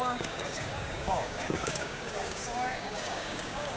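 Indistinct background chatter of many people in a large hall, with a couple of brief knocks about halfway through.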